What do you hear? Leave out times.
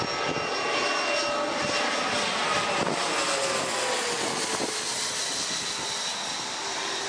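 A CRJ regional jet's twin rear-mounted turbofans passing low overhead on final approach.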